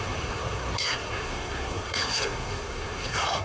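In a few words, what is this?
spatula stirring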